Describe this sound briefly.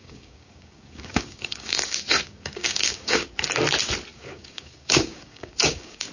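Hands squeezing and kneading glossy slime mixed with glitter and clay: sharp wet clicks and pops as trapped air bursts.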